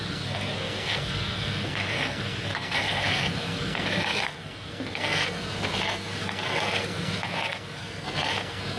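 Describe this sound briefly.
Numatic Henry vacuum cleaner running with a steady hum.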